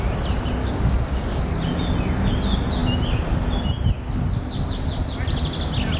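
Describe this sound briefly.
Songbirds chirping and trilling in quick runs of high notes, over a steady low rumble.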